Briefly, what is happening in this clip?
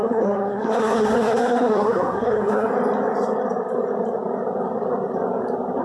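Dense, steady hum of a honeybee colony buzzing at close range over its opened comb.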